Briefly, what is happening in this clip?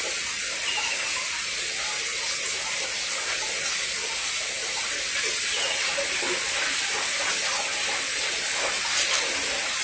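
Steady hiss of moving water in a fish basin.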